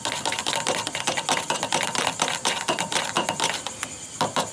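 A metal spoon stirring coffee in a double-walled stainless steel coffee-press cup, clinking quickly against the cup's sides. The clinks thin out briefly near the end, then come back as a more even run of about five a second.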